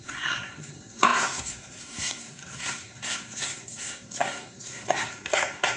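A metal baking pan is set down with one sharp clatter about half a second in, followed by a run of light clicks and knocks as a plastic mixing bowl is handled and tipped over the pan to pour in batter.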